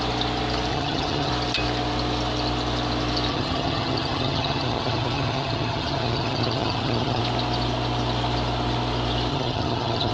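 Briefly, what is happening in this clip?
Aquarium bubble curtain and pump running steadily: bubbling water over a constant low hum.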